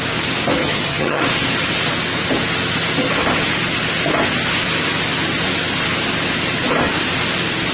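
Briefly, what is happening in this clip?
Sliced carrots and onion sizzling steadily in a stainless-steel skillet on high heat, with a wooden spatula knocking and scraping against the pan as the vegetables are tossed.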